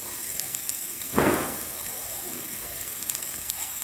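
Poha frying in ghee in a pan, a steady soft sizzle and crackle. There is a brief louder rush about one and a half seconds in as grated coconut is tipped in from a bowl.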